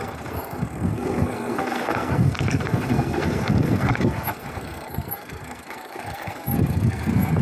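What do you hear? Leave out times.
Mountain bike ridden along a dry dirt trail: tyres rolling over dirt and small stones, with the bike rattling and clicking over bumps.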